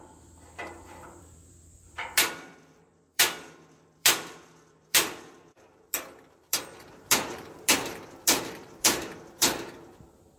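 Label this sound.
angle grinder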